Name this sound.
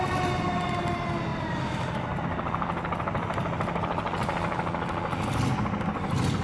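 fire truck siren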